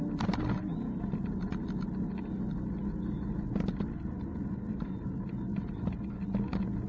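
Loud, steady low rumble of riding an electric scooter, road and wind noise on the camera microphone, with a few short sharp clicks along the way.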